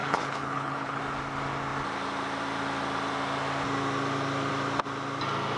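Detroit Diesel engine powering a sawmill, running steadily under a hum of machinery, its note shifting slightly a couple of times. A single sharp knock comes about five seconds in.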